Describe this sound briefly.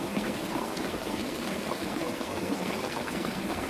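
Small forest stream running over rocks and a little cascade: a steady trickling and splashing of water.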